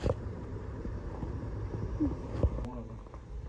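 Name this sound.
splitting maul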